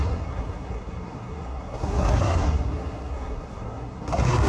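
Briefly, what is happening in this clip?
A Class 37 diesel locomotive's English Electric V12 engine running just after a cold start.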